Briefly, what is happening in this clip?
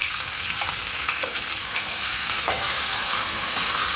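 Food sizzling in hot oil in a wok on a portable gas stove, a steady frying hiss, with a metal spatula clicking against the pan a few times as it is stirred.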